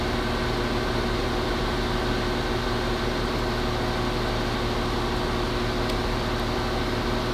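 Electric motor running with a steady hum and a constant whine, unchanged throughout.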